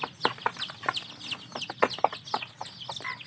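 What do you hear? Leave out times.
Kampung chicks peeping without pause while the adult hen and rooster cluck, with frequent sharp ticks of beaks pecking grain from a metal feeding trough.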